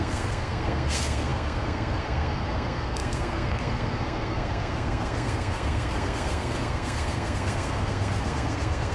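A hand blade carving and scraping foam trim, with a few short scrapes and a brief squeak over a steady low rumble and hiss.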